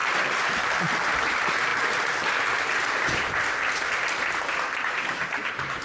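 Audience applauding, a dense and steady clapping that begins to thin out and fade near the end.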